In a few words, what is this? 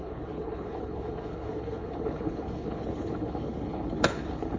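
electric kettle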